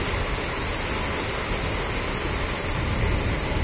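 Heavy rain pouring down, a steady, even hiss with no let-up.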